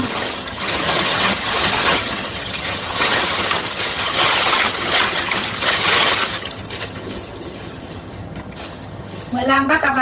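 A clear plastic garment bag crinkling and rustling as a piece of clothing is pulled out of it and handled. The noise is irregular and lasts about seven seconds before dying away.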